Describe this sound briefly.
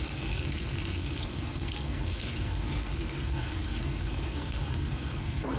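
Sliced potatoes and onions frying in oil in a nonstick pan: a steady sizzle.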